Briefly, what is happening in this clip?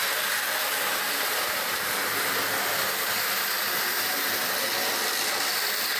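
Rail depot ambiance of idling electric locomotives.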